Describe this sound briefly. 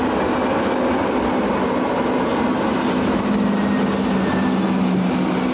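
Muni Metro light rail vehicle running on its tracks, heard from inside the cab: a steady motor hum over continuous wheel and rolling noise.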